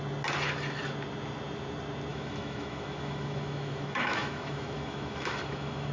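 Metal kitchen tongs clinking against a metal baking sheet while picking up roasted zucchini slices. There are three sharp clinks, the loudest about three and a half seconds in, over a steady low hum.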